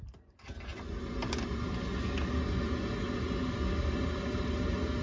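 Baxi Duo-Tec combi boiler switched back on after an expansion vessel recharge: a sharp click, then about a second in it starts up and runs with a steady mechanical hum.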